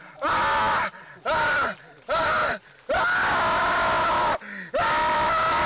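A man screaming in pain again and again: six harsh screams in a row with short pauses between them, the fifth drawn out longest.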